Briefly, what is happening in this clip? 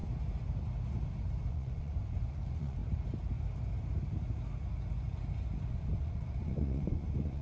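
Steady low rumble aboard a ferry under way: the ship's running engines with wind buffeting the microphone on the open deck.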